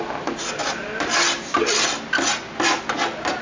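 Chef's knife blade scraping chopped green onions off a tilted board into a foil pan, in a quick series of short scraping strokes that are loudest in the middle.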